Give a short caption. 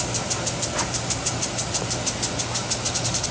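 Tripod-mounted impact sprinkler running: a rapid, even ticking from its swinging arm over the hiss of the water spray, with a steady low hum underneath.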